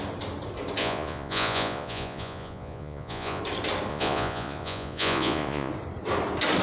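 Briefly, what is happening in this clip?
Padlock and keys clinking and rattling against a steel rebar grille gate as the lock is opened and taken off, a run of sharp metal clicks and clanks.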